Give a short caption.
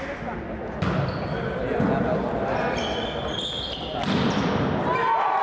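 Volleyball being hit during a rally: about five sharp smacks of hands and arms on the ball, each echoing in the gym hall, with players' voices calling out between them.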